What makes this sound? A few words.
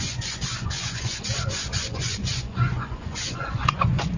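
sanding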